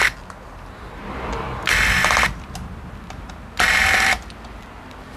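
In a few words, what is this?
electric screwdriver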